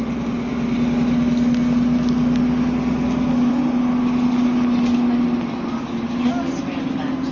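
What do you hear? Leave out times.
Alexander Dennis Enviro 400 double-decker bus on the move, heard from inside the passenger saloon: a steady engine drone over road and tyre noise.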